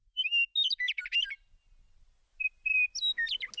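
A songbird chirping and trilling in two quick phrases of whistled notes, with a short pause between them.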